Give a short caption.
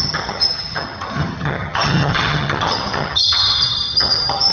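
Table tennis rally.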